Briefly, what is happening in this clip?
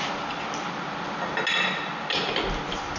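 Scattered metallic clinks and knocks of lug bolts and hand tools being handled at a car wheel during a tyre change.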